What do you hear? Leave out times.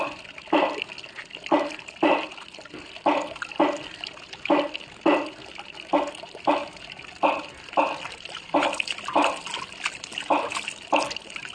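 Water running steadily into a bucket during a mug bath.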